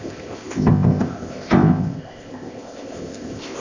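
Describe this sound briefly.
Indistinct murmur of voices.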